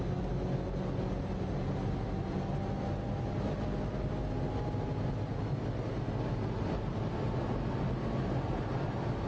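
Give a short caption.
Car engine running hard at high revs as the car accelerates at high speed, heard from inside the cabin over steady road and wind noise. Its note climbs slowly.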